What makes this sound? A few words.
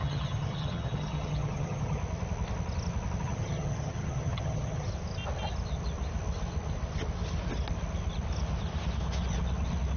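engine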